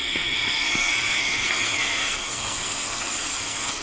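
Vape coil on a dripping atomizer sizzling as it is fired during a long draw: a steady hiss with a high, airy whistle through the first half, cutting off just before the end.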